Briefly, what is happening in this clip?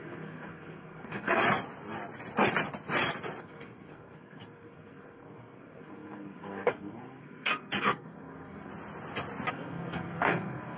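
Steel parts of a homemade drill stand being handled and fitted: irregular sharp metal clinks and knocks, with a few short scraping sounds, over a faint steady hiss.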